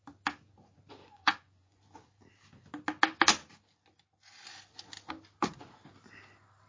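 Paint tins and mixing cups being handled on a bench: scattered sharp clicks and knocks, with the loudest cluster about three seconds in.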